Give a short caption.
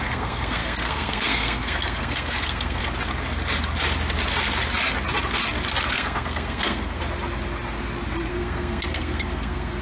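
Gas grill running with fish cooking on foil: a steady low burner rumble under a faint hiss, with a few sharp clicks and crackles scattered through.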